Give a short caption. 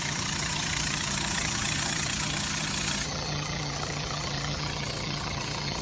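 Woodmizer LT15 portable band sawmill running steadily, its engine humming under load while the band blade cuts through a green Douglas fir log. The sound jumps abruptly several times.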